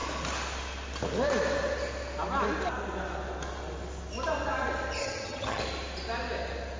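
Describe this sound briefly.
Badminton rackets striking a shuttlecock in a doubles rally, a string of sharp hits in a reverberant hall.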